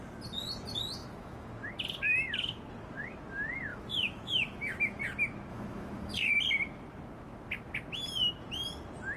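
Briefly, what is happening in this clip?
Brown thrasher singing: a long run of short, varied whistled and chirping phrases with brief gaps between them, some phrases repeated.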